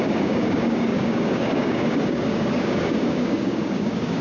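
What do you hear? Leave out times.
Seoul subway commuter train pulling out of a station platform.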